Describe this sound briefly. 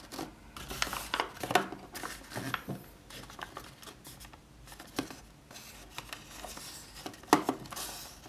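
A sheet of paper rustling and crinkling as hands fold and crease it into an origami box, with many small crackles and ticks.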